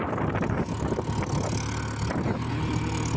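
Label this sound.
tractor engine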